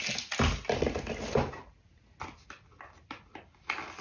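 Handling noises as a small wax-warmer light bulb is fiddled with by hand: rustling with a low thump about half a second in and a sharp click about one and a half seconds in, then a few light clicks and more rustling near the end.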